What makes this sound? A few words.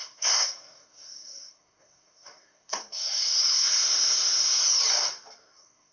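cordless drill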